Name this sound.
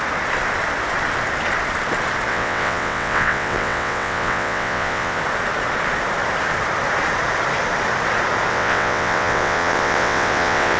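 running water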